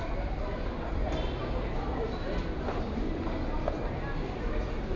Zhongshan Park Station, Changning District - walking in the Station
walking in the Station, Broadcasting messages in the Station, Binaural recording, Zoom H6+ Soundman OKM II